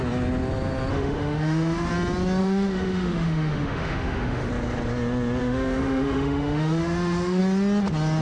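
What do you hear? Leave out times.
Go-kart engine heard from the driver's seat, its revs dropping as the kart slows into each corner and climbing again on the throttle out of it, over and over.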